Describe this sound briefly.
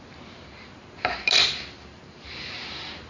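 LEGO plastic pieces being handled on a table: a few small clicks.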